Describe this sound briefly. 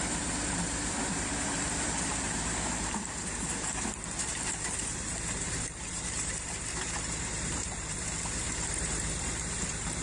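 Mitsubishi Fuso Canter dump truck's diesel engine running steadily while the bed is hoisted to tip out its load of earth and rock.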